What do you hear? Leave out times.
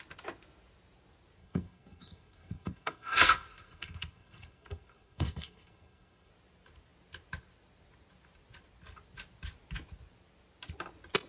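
Irregular light clicks and taps of small screws and a screwdriver working on the plastic case of a portable cassette tape recorder as it is screwed back together, with a few louder knocks among them.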